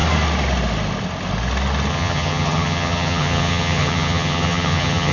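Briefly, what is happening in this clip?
Stock Jeep Cherokee XJ's 2.5 turbo diesel pulling steadily as it drives through a mud hole.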